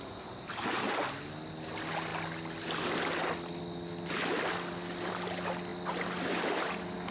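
Distant 10 hp outboard motor on a small 8 ft hydroplane running across a lake, rising in pitch about half a second in and then holding a steady drone. Small waves splash against the shore in regular washes a little over a second apart.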